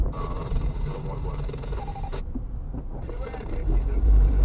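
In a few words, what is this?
car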